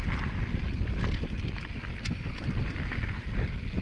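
Mountain bike riding fast down a dry dirt singletrack: wind buffeting the camera microphone over the crunch of tyres on loose dirt and small stones, with scattered clicks and rattles from the bike. One sharper click comes a little past the middle.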